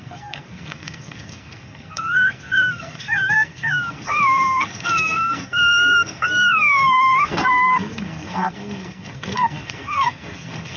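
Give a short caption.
A puppy whining and whimpering in short, high cries that slide up and down. A few scattered cries come first.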